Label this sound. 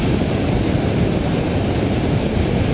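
wind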